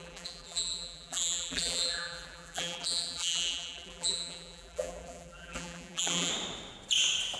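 Sports shoes squeaking and feet landing on a polished indoor badminton court floor during quick footwork drills: sharp squeaks and thuds come one to two times a second, each ringing on in the echo of the large hall, with the loudest two near the end.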